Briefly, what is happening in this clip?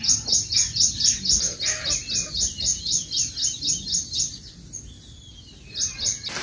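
Birds chirping.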